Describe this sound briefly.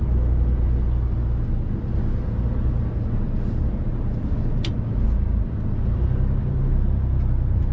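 Mercedes-Benz Actros 1851 truck's straight-six diesel engine and road noise heard from inside the cab while driving: a steady low rumble with a few faint clicks.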